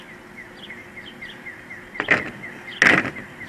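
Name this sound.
SD card slot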